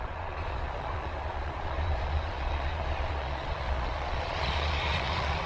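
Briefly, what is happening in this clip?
An EH500 electric locomotive hauling a container freight train past.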